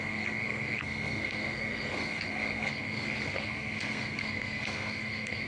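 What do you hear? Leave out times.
Crickets chirping in a steady high trill throughout. Over it come crisp crunches and chewing as someone bites into crispy deep-fried frog close to the microphone.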